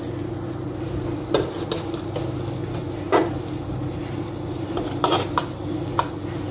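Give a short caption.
Thin slices of meat sizzling as they fry in a nonstick pan, with a few sharp clicks of a metal fork against the pan as the slices are turned. A steady hum runs underneath.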